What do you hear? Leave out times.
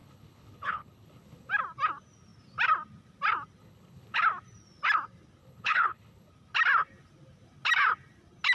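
Grey francolin calling.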